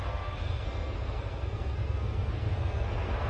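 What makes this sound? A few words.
jet airliner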